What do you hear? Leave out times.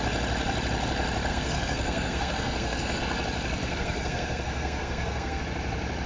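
Speedboat engine running steadily under way, with wind and water rushing past the open boat.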